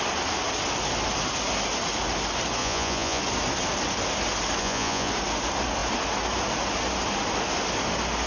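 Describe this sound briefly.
Steady rush of water pouring into a concrete sump pit as it is filled for a wet test of its submersible pumps.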